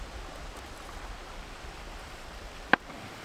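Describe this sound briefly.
Mountain stream rushing over rocks, a steady wash of water.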